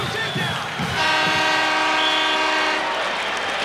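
Arena time-keeper's horn sounding once for about two seconds as the match clock runs out, a steady buzz that signals the end of the wrestling match, over crowd noise.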